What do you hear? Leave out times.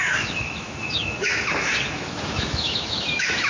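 Birds calling: scattered short chirps.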